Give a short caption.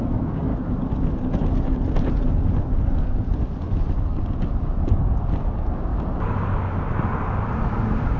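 Wind rushing over the microphone and road noise while riding a bicycle along a highway, with cars and trucks passing and a steady engine hum at times. The sound changes abruptly a few times.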